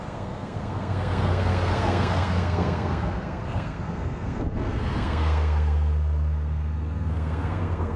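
Road traffic passing close by, two vehicles one after the other: a rush of tyre and engine noise about a second in, then a second pass with a deep engine drone from about five seconds in. One of them is a semi-truck.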